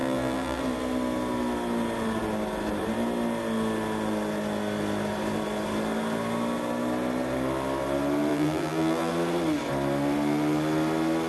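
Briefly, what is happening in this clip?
Aprilia RSV 1000 R's 60-degree V-twin engine at track speed, heard onboard: its pitch climbs under acceleration, falls as the throttle is eased, and drops sharply at a few gear changes, with a steady rush of wind noise over it.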